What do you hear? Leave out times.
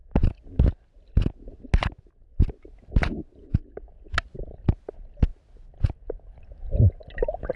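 Water sloshing and gurgling around a GoPro Hero4 Silver chest-mounted on a dog, heard through the camera's waterproof housing while under water. Frequent irregular sharp knocks, with a few longer surges of splashing.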